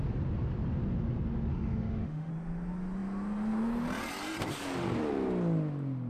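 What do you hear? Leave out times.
Single-turbo BMW 335i's N54 straight-six, with a Precision 6266 turbo, straight-pipe exhaust and open wastegate dump, accelerating hard through the gears: the engine note rises in pitch in each gear and drops at each shift, with a burst of hiss around the shifts.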